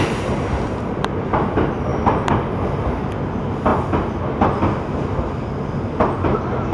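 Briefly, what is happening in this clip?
E657 series electric express train accelerating out of the station past the platform.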